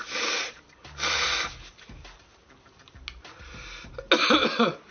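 A man blowing his nose twice into a paper tissue, his nose running from the burn of an extremely hot chili chip, then a loud pained groan about four seconds in.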